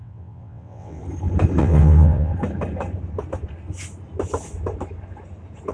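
Diesel locomotive of a container freight train passing close by: its engine rumble swells to the loudest point about a second in, then the container wagons roll past with a run of sharp clicks and knocks from the wheels over the rail joints.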